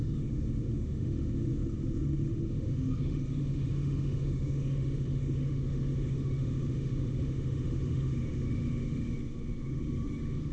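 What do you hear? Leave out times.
New Holland tractor's engine and drivetrain running steadily at road speed, heard inside the cab while hauling a trailer of barley. A whine over the hum slowly falls in pitch.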